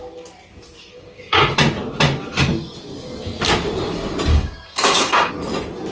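Off-screen household handling noises: a sharp knock about one and a half seconds in, then a few more knocks and rustles of things being moved, with a denser cluster near the end.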